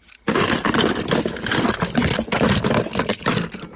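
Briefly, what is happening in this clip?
Plastic toy trains clattering and knocking against each other and a plastic tub as a hand rummages through them.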